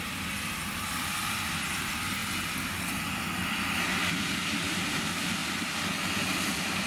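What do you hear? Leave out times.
Claas Lexion 760 TT combine harvester working under load, harvesting maize with a nine-row Geringhoff corn header.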